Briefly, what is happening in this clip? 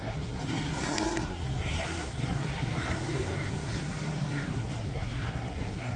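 Several race cars' engines running on a short oval track, their pitch rising and falling as cars come past.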